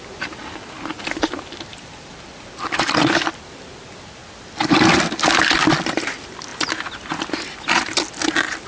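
Hands rummaging among live fish in a mud-caked plastic bucket, crunching and scraping in three bursts, the loudest about four and a half to six seconds in.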